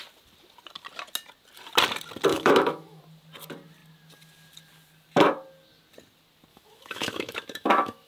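Split wooden kindling being handled and laid into a metal-lined brick fire pit: a series of sharp wooden knocks and clinks at uneven intervals, some followed by a short metallic ring.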